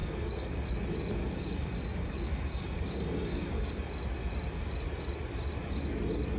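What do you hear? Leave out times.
Insects chirping steadily in a rapid, even pulse, high-pitched, over a low background rumble.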